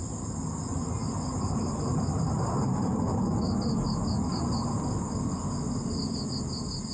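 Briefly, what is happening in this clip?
Night insects calling: one keeps up a steady high-pitched drone while another gives a fast pulsing trill in runs that stop and start.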